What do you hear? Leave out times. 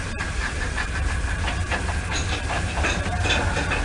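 Small irregular metal clicks and ticks from hands fitting a nut and parts onto a car's ignition switch, over a steady low hum.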